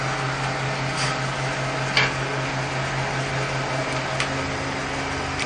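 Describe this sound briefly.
Loose steel chain links clinking and clattering as they are handled.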